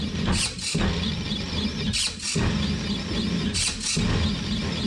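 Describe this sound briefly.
AxiDraw V3 pen plotter drawing: its stepper motors whir with a steady low hum and a high whine that wavers in pitch as the carriage moves, with frequent short clicks as the pen is lifted and dropped. The newly replaced pen-lift servo is working again.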